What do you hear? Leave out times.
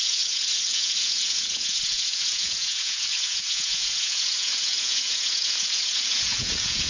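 Pieces of fish sizzling steadily as they fry in a wide pan of hot oil over a wood fire.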